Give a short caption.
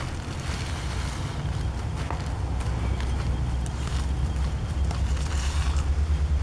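Scattered clicks and knocks of a metal spoon against a stainless steel mixing bowl.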